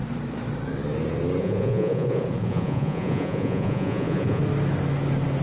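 Motorcycle engine pulling away, its note rising in pitch about a second in as it accelerates, then holding a steady drone.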